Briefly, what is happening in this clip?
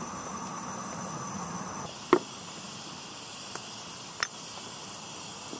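Ransomes, Sims & Jefferies steam traction engine standing in steam: a steady hiss.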